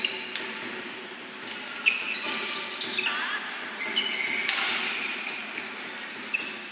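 Badminton rally: rackets striking the shuttlecock in quick exchanges of sharp cracks, mixed with the short squeaks of players' shoes on the court floor.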